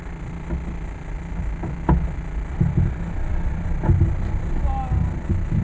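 Low rumble of a car driving, heard from inside the cabin, with scattered knocks and rattles. The sharpest knock comes about two seconds in.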